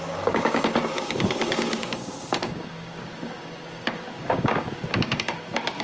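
Pieces of weathered boat wood knocking and clattering against each other and the workbench as a seat frame is fitted together by hand. A dense run of quick knocks comes first, then single knocks, then a wooden block tapping a side rail into place with a series of sharp knocks near the end.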